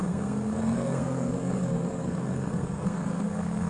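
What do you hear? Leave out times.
Several Ferrari race car engines running at low revs in a slow-moving queue, their pitch drifting gently up and down.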